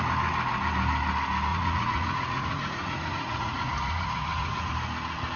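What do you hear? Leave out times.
HO-scale model train running along the track: the diesel locomotive's sound-equipped DCC decoder plays its engine sound over the rolling of the wheels on the rails, growing fainter as the train moves away.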